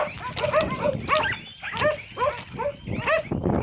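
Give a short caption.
Several dogs barking and yipping in quick, overlapping calls.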